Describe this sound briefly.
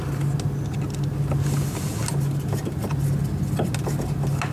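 Small clicks and rattles of plastic connectors, hoses and wiring being handled and refitted in a car's engine bay, over a steady low hum.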